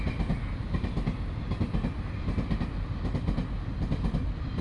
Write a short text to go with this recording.
Next to the farm, The train runs through, traffic sound, bird sound